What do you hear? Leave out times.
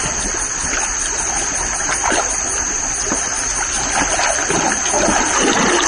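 Steady high-pitched insect chorus.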